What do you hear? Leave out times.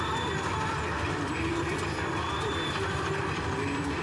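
Dasmesh 912 4x4 combine harvester, driven by a John Deere 5075E tractor, running while it harvests: the tractor's diesel engine and the threshing machinery make a loud, steady din with faint whining tones over it.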